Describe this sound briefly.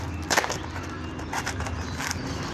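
Taped cardboard packaging handled and pulled open by hand.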